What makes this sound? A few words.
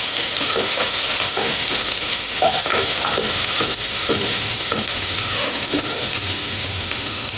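frying food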